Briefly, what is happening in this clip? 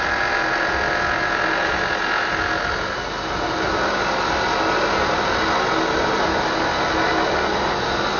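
Milling machine running an indexable face mill that cuts a flat on a hex bolt held in a collet block, a steady machine sound.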